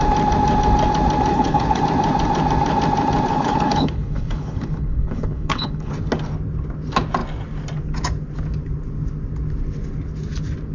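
Brother Strong & Tough ST150HDH computerized sewing machine sewing steadily through heavy layered fabric at a slowed speed, then stopping abruptly about four seconds in. A few sharp clicks and taps follow as the fabric is handled at the needle and presser foot.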